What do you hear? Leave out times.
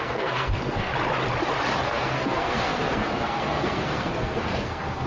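Shallow sea water splashing and swishing around wading feet and legs, with small waves lapping at the shore and wind buffeting the microphone.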